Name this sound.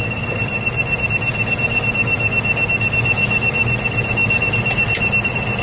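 warning buzzer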